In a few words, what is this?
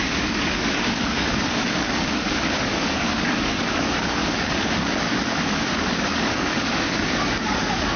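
rushing noise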